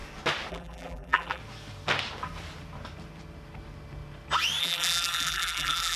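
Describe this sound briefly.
A few sharp knocks of wooden floorboards being handled.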